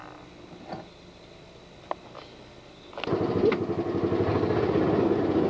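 A few small handling clicks, then an ATV engine running close by starts abruptly about three seconds in, with a rapid low pulsing.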